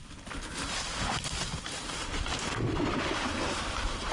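Phone-call audio: a steady rustling hiss with two short breathy voice sounds, about one and a half and three seconds in.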